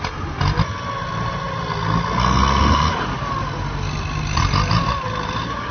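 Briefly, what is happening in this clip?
Kubota tractor diesel engine running hard under load, its pitch rising and falling as the front dozer blade pushes into a hard termite mound, with a steady high-pitched whine over the engine.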